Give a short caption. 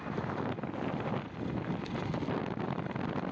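Gusty wind buffeting the microphone while riding a bicycle: a steady rush with uneven louder gusts.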